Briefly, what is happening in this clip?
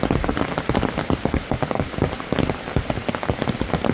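Steady rain: a dense patter of individual drops ticking close by over an even hiss.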